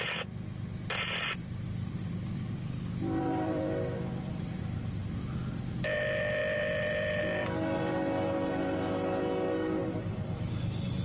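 Freight diesel locomotive sounding its multi-chime air horn as it nears a road crossing, the warning for the crossing. One blast ends as the sound begins; a long blast starts about three seconds in, grows louder about five and a half seconds in, and stops about ten seconds in. A steady low rumble of the locomotive runs underneath.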